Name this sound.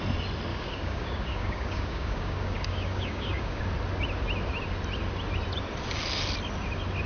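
stream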